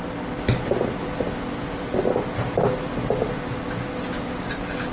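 A few light knocks and clicks of the solder spool and soldering iron being handled and set down on a wooden workbench, over a steady low hum. The loudest knock comes a little under three seconds in.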